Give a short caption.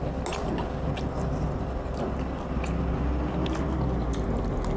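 Close-up chewing of a crunchy fried bite with the mouth closed: moist mouth sounds with small crunches and clicks.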